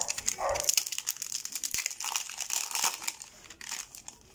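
Foil Yu-Gi-Oh booster pack wrapper crinkling and tearing as it is opened by hand, a dense crackle that thins out near the end.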